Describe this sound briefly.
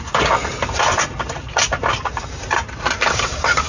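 Hand ratchet clicking as the 10 mm top bolt of an exhaust heat shield is backed out.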